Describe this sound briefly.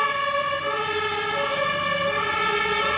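Fire engine's diesel engine running as the truck pulls out.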